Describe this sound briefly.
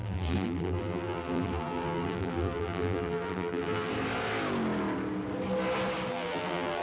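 Drag racing car engines running hard on the strip, their pitch rising in stretches as they accelerate.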